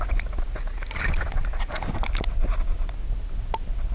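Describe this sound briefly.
Water sloshing and knocks against an action camera's waterproof housing as it is dipped into river water, with a muffled underwater rumble.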